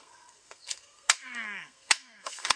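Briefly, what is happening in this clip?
A homemade bamboo axe chopping a green bamboo tube laid on a wooden stump. About eight sharp, loud strikes come at uneven spacing.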